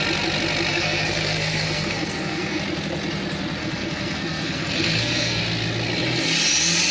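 Toyota GR Supra's engine and HKS exhaust running, stepping up in pitch twice near the end as the car is revved or accelerates.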